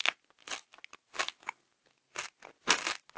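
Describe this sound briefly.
M&M's candies being chewed close to the microphone: a rapid, irregular string of sharp crunches as the candy shells break between the teeth.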